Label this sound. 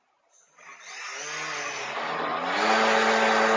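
RC hovercraft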